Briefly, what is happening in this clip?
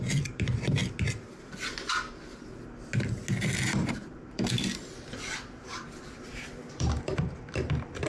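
Hand work on a glass tile wall: a utility knife blade scraping along the joints between glass tiles, with irregular clicks and taps of the tools against the tile and short bursts of scraping.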